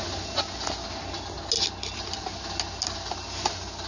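A few faint clicks and scrapes of a Phillips screwdriver and screw being pushed hard into the hole in a metal basketball pole tube, the sharpest click about halfway through, over a low steady hum.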